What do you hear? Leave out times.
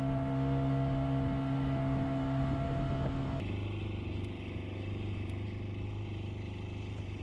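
Honda GX50 air-cooled four-stroke outboard motor running steadily under way.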